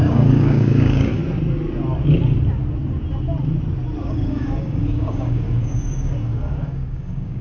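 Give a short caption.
Busy city street: car traffic running past with a steady low rumble, and people talking close by.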